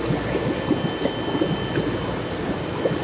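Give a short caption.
Water in a shallow eel-rearing tank sloshing and bubbling in a dense, irregular patter of small splashes as a swarm of young eels feeds on a ball of dough, with a faint steady high whine underneath.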